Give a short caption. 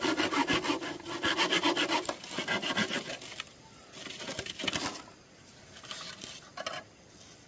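Wood being cut with a hand saw, in five bouts of rasping strokes separated by short pauses, with a few light knocks in the gaps.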